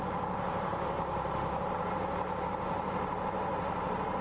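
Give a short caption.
John Deere 3050 tractor's diesel engine running steadily under load.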